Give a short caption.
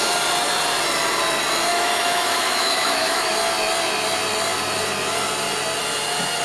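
Home Hero robot vacuum running steadily over carpet, a continuous whirring hum with a steady tone.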